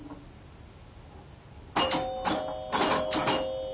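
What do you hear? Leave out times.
1977 Gottlieb Jungle Queen electromechanical pinball machine in play: runs of rapid clicks and knocks from its relays, score reels and playfield coils, with its scoring chimes ringing out briefly over several of the runs.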